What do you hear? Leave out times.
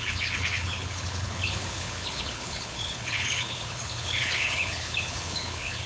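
Small songbirds chirping and calling faintly: many short, high notes come in quick scattered clusters, over a faint low hum.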